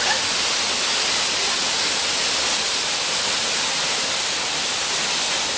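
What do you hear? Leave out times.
Large waterfall with a heavy flow: a loud, steady, even rush of falling water.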